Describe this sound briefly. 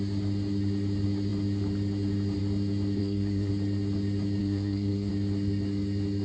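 Front-loading washing machine's drum motor turning the drum in the main wash of a 90° boil wash. It makes a steady electric hum with a faint high whine over it.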